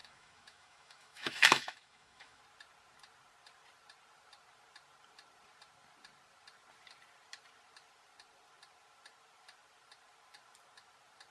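A reel of solder wire set down on the cutting mat with one loud knock about one and a half seconds in. Behind it, steady light ticking, about two or three ticks a second, and a faint steady hum.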